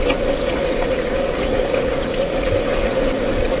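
Water trickling and pouring through the rear filter chambers of an Oceanic Biocube aquarium, over a steady pump hum.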